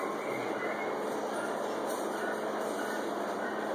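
Steady mechanical running noise with a low, even hum underneath.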